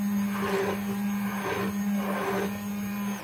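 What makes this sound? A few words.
stick blender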